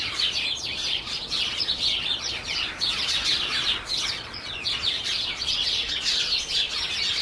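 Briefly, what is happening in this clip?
Birds chirping and twittering continuously, a dense run of rapid high chirps with no pauses.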